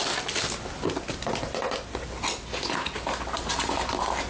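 Cardboard perfume box being handled and opened: irregular rustles, scrapes and light taps of the packaging.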